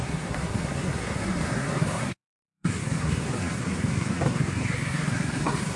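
Steady low outdoor rumble, cut by a short dead gap about two and a half seconds in. A faint short high call comes just after the start, and a couple of faint clicks follow later.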